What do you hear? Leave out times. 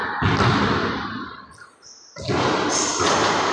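Basketball bouncing and being dribbled on a hardwood gym floor.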